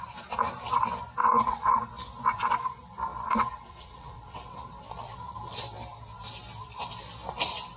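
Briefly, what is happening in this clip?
Steady high-pitched buzzing of an insect chorus.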